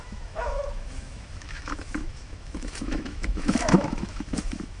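Footsteps crunching through dry leaves and straw on a dirt path, thickest about three to four seconds in, with a short falling call just after the start.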